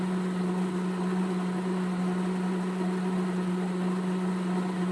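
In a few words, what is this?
cement mixer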